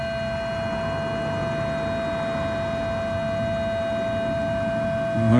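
Minelab Equinox 800 metal detector giving a steady, unchanging mid-pitched tone, over a low rumbling noise.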